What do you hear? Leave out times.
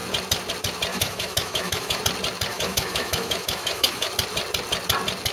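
Single-cylinder Lister D engine on a 1946 Parker cement mixer running steadily after its rebuild, with a fast, even beat of firing strokes.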